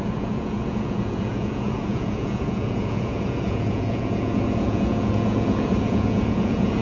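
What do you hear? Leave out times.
An engine running steadily with a low hum, under footsteps crunching on gravel.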